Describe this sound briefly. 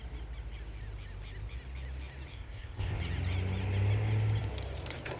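Birds calling over and over above a steady low hum that slowly grows louder.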